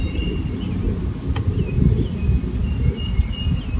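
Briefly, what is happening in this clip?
Outdoor ambience: a low steady rumble with faint, high bird calls, short chirps and brief whistled notes, repeating throughout.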